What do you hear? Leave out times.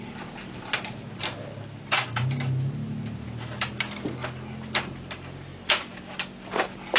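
Metal wrenches clicking and clacking on a Sta-Lok rigging terminal as its nut is screwed onto the eye body. The clicks are sharp and irregular, some in quick pairs.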